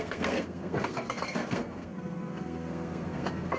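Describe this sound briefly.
Crawler-mounted rock drill rig running steadily as it drills into a rock slope.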